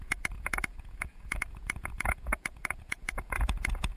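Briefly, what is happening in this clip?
Mountain bike descending a rough dirt singletrack: dense, irregular clatter and rattling from the bike over roots and bumps.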